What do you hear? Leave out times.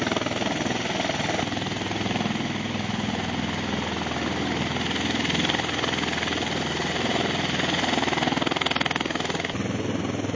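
Military aircraft engines and propellers running on the ground as one loud, steady drone.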